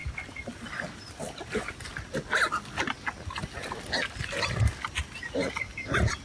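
Feral pigs, a sow and her striped piglets, grunting softly and rustling through the forest-floor litter as they forage, with several low grunts in the second half.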